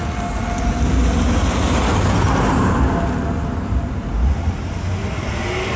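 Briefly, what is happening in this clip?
Cars on a street: one drives past.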